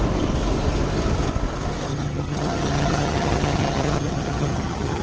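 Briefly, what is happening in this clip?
Go-kart engine running hard, heard close from the driver's seat, its note climbing several times and dropping back as the kart speeds up on the straights and slows for the corners.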